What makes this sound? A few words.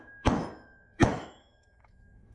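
pistol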